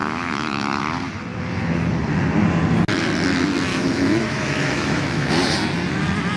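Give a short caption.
Motocross dirt bike engines, a four-stroke 450 among them, revving and letting off around a track, the pitch rising and falling with the throttle.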